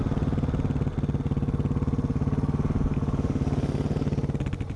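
Suzuki DR350's single-cylinder four-stroke engine running at low revs with a rapid, even pulse as the bike rolls to a stop, easing off slightly near the end.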